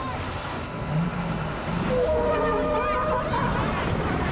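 Semi-trailer truck running close by, the sound growing louder about one and a half seconds in. A brief pitched blare of several steady tones rises over it for about a second.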